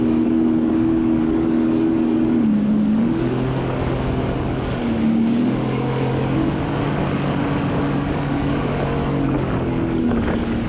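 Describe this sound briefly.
Sea-Doo personal watercraft engine running under way. Its pitch dips and climbs back several times as the throttle is eased and opened again.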